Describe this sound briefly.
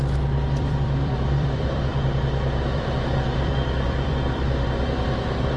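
Diesel engine of a truck-mounted knuckleboom log loader running steadily under hydraulic load as the boom and grapple work.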